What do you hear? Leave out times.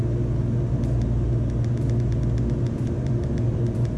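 A steady, unchanging low machine hum, like a motor or engine running at constant speed.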